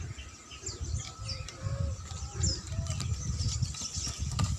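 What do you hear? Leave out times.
Small forest birds chirping in short high notes over irregular low noise.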